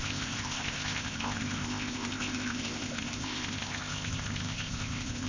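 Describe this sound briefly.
Small backyard pond waterfall: water spilling over a rock ledge and splashing steadily into the pond, with a faint low hum underneath.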